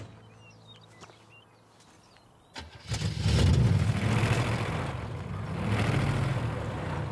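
A car engine with a hole in its muffler starting up about two and a half seconds in, a sudden loud, rough exhaust rumble that keeps running loud. Before it there is only a click and a few faint chirps.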